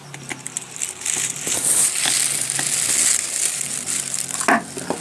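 A metal blade scraping the pad of an LED bulb's circuit board clean where a dead LED chip was removed: a dry scratching for a couple of seconds, then a single sharp click near the end.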